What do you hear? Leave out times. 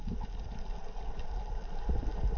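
Underwater sound picked up by a camera at a coral reef.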